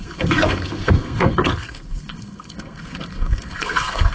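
Handline fishing from a wooden boat: a few sharp knocks against the hull as the line is hauled in by hand, then near the end a hooked fish splashing at the surface as it is pulled from the water.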